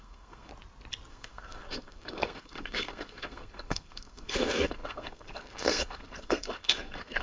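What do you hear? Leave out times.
Close-miked chewing of cooked sea snail meat: a dense run of wet, crunchy bites and mouth smacks.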